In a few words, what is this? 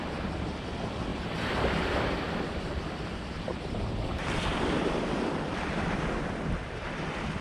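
waves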